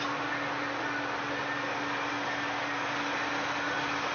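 Hot-air rework station blowing steadily, a constant whooshing hiss with a low hum underneath, as a chip on a phone board is heated for replacement.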